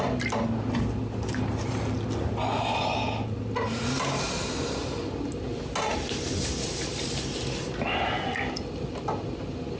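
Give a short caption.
Wet hands working clay on a spinning potter's wheel: soft squelching and splashing of water and slip, with scattered clicks.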